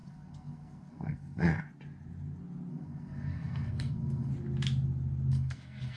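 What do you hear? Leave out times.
Cordless electric screwdriver running in two short bursts, each a rising motor whine, driving screws into an RC car transmission case. Small clicks and knocks of plastic parts and screws being handled come between the bursts.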